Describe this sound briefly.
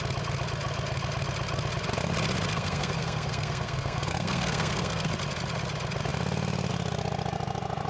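2007 Harley-Davidson Sportster's V-twin engine heard at its stock chrome mufflers, idling with several throttle blips that rise and fall in pitch.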